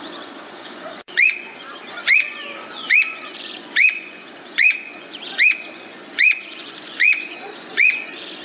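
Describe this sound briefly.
Squirrel cuckoo calling.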